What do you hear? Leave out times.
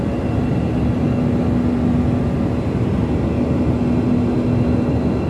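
Steady drone of a small airliner's engines and rushing air heard inside the passenger cabin in flight.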